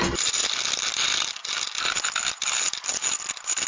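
Rapid back-and-forth scratching and scrubbing on an aluminium oil sump as old sealant is cleaned off by hand. It runs as a steady string of quick, uneven strokes.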